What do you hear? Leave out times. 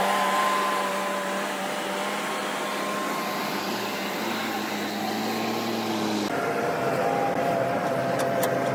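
Diesel engines of a JCB 3DX backhoe loader at work and a tractor standing by, running steadily with a steady whine over the engine note.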